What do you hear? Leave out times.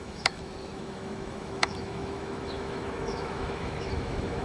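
A train approaching the level crossing: a low rumble and a steady engine hum build steadily louder.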